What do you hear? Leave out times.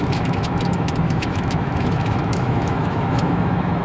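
Steady road and engine noise of a car cruising at freeway speed, heard from inside the cabin, with a low rumble.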